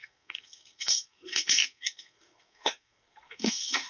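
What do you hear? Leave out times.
Small metal clicks, taps and scrapes of hand tools and an aluminium heatsink being worked on an amplifier circuit board, coming irregularly throughout.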